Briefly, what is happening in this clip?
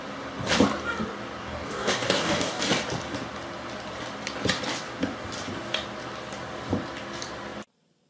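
Cats wrestling on a hardwood floor: irregular thumps and scuffles of paws and bodies over a steady background hiss.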